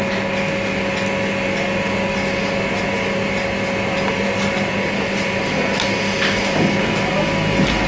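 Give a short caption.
Steady electrical hum and room tone.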